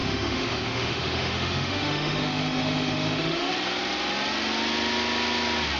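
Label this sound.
car engine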